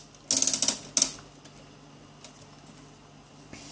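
Test probes and leads clicking and rattling against the signal generator's front-panel terminals in two short bursts, about half a second and a second in, then a few faint ticks over a faint steady hum.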